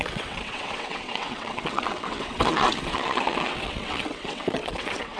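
Mountain bike riding down a dirt trail: steady rolling noise of the tyres on dirt and leaf litter, with many small rattles and knocks from the bike and a louder knock about two seconds in.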